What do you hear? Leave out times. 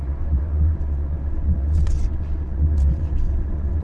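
Horror film soundtrack.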